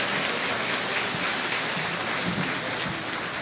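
Audience applauding, a dense clapping that gradually dies down.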